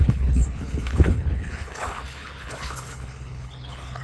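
Footsteps and a few thuds in the first second and a half as someone climbs up into the back of a van onto its ply-lined load floor, then quieter movement.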